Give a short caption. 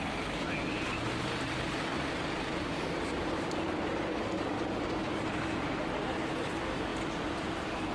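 City street traffic on wet pavement, with a steady engine hum running throughout and scattered indistinct voices.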